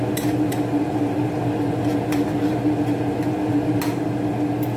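A steady motor hum from a kitchen appliance with a strong constant low tone, under a few light clicks and scrapes of a metal spoon stirring sauce in a frying pan.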